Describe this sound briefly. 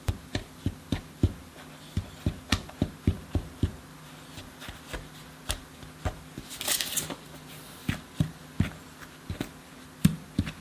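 Silicone spatula stirring dry flour in a glass mixing bowl.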